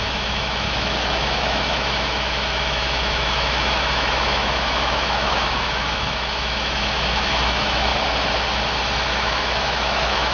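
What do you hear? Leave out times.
The crane truck's engine running steadily at idle while its hydraulic boom lifts the sign.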